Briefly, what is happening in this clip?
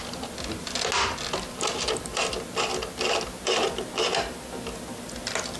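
Phillips screwdriver turning out a small screw that holds a metal M.2 heatsink plate on a motherboard.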